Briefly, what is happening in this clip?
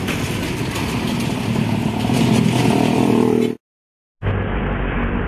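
Traffic on a busy highway bridge.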